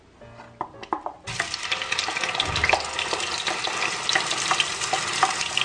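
Blended tomato hitting hot olive oil in a nonstick frying pan: a few light clicks, then about a second in, a sudden loud sizzling and crackling that carries on steadily as the tomato is poured in.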